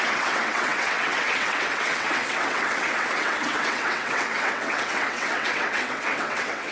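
Audience applauding: dense clapping from many hands, easing off slightly toward the end.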